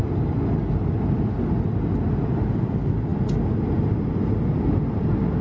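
Steady cabin roar of an Airbus A220-300 in flight: engine and airflow noise heard from an economy seat. There is a faint click about halfway through.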